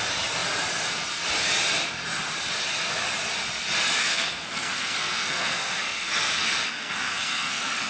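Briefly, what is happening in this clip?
Steam locomotive LNER A3 60103 Flying Scotsman pulling away: a loud hiss of steam from its open cylinder drain cocks, with exhaust beats that quicken as it gathers speed.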